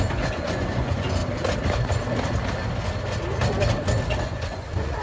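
Miniature-railway carriage running along a 15-inch-gauge track, heard from aboard: a steady low rumble of wheels on rail with a few scattered clicks.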